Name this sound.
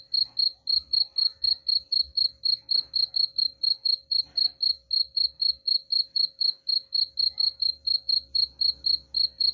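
cricket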